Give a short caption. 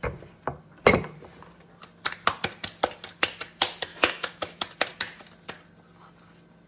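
Flour tortilla dough being worked by hand with a wooden rolling pin: a couple of loud knocks of the pin on the stone countertop.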